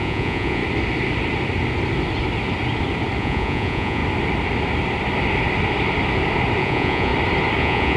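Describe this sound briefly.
Steady outdoor background noise.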